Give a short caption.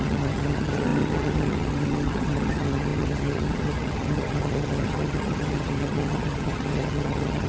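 A steady low hum with an even background hiss, unchanging throughout.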